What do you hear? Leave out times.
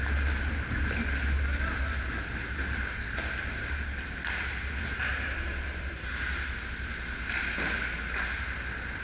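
Indoor ice hockey rink during play: a steady hiss and low hum of the arena with scattered sharp clacks of sticks and pucks and skates on the ice.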